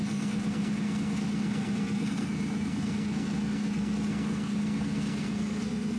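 Twin-turbo LS V8 engine in a Fox-body Mustang idling steadily just after being started, heard from inside the car.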